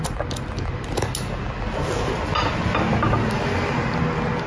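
Utility knife blade cutting away an old plastic storm welt from a boot's sole edge, with a few sharp, irregularly spaced clicks and snaps as the blade bites and the strip is pulled free.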